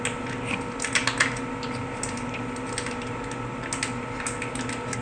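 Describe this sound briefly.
Metal spoon clicking and scraping against a small stainless steel pot while noodles are mixed with sauce, in scattered light taps. It opens with a brief rising voice-like hum, the loudest sound.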